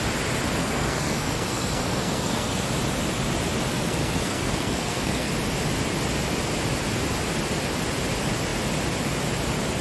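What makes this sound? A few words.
waterfall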